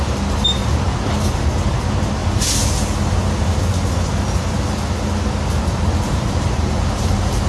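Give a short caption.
Xiamen King Long XML6125 hybrid city bus under way, heard from on board as a steady low drone.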